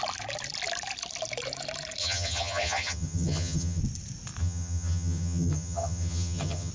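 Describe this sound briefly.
Water sloshing and trickling as octopus pieces are rinsed in a steel strainer dipped in a stream.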